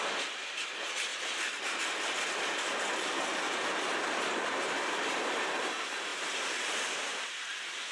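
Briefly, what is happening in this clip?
Cars of a mixed manifest freight train rolling past: steel wheels rumble and clack over the rail joints in a steady rushing noise.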